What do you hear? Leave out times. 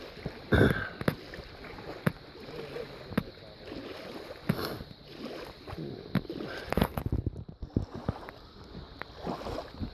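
Small lake waves lapping and splashing irregularly close by.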